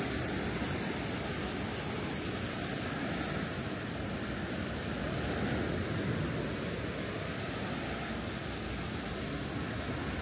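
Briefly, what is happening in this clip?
Ocean surf breaking on the beach.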